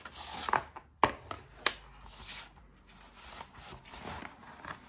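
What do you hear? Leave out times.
Product packaging being handled and opened by hand: irregular taps, clicks and rustling, with a few sharper knocks.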